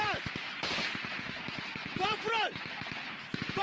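Gunfire in a close firefight, shots cracking in quick strings, with men shouting over it.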